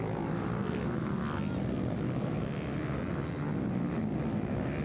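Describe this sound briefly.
Several small-wheel motocross dirt bikes racing, their engines running loud and steady with revs rising and falling as they work around the track.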